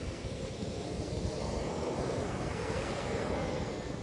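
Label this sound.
ocean waves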